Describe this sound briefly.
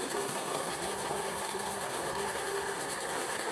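Gauge 1 Accucraft Tornado live-steam locomotive, gas-fired, running under steam: a steady hiss and rush of steam with its running gear and wheels on the track.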